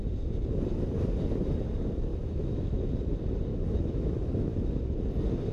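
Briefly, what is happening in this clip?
Wind buffeting the microphone of a helmet camera on a motor scooter moving at road speed: a loud, steady low rush of wind noise.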